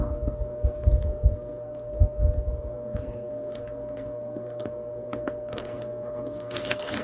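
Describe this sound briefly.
A square of origami paper being folded and creased by hand: irregular small clicks, taps and rustles as the paper is pressed and handled.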